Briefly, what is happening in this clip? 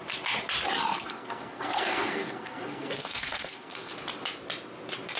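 Dog sniffing and snuffling as it roots for treats in a fleece snuffle mat, with a few breathy snorts and many quick clicks and taps of paws on a hardwood floor.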